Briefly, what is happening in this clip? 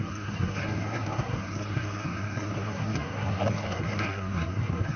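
Komatsu hydraulic crawler excavator's diesel engine running steadily with a deep hum.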